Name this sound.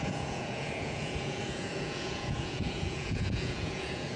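turboprop aircraft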